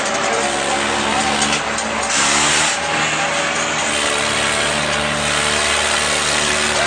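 Diesel engines of two farm tractors running hard at a steady high throttle under heavy load as they pull against each other in a tug of war, with a crowd shouting behind. About two and a half seconds in there is a short, harsher rush of noise.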